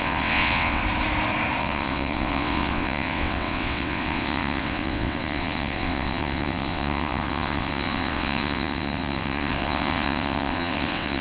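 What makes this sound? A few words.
airliner engine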